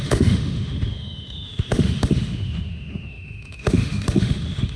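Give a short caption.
Aerial fireworks display: shells bursting in quick succession with sharp bangs and low rumbling tails. Overlapping high whistles slide slowly down in pitch between the bursts.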